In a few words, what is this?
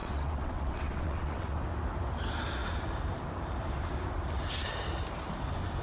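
outdoor ambience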